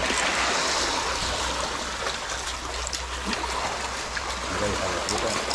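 Sea water washing and sloshing in the gaps between the concrete blocks of a breakwater, a steady rushing, with a low rumble underneath.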